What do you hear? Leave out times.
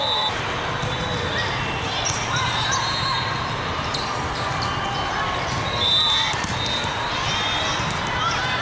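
Indoor volleyball play in a large hall: the ball being hit, sneakers squeaking on the court, and a steady babble of many players' and spectators' voices.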